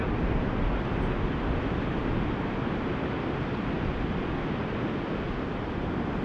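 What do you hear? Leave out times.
Ocean surf breaking and washing in a steady rush, with wind buffeting the microphone.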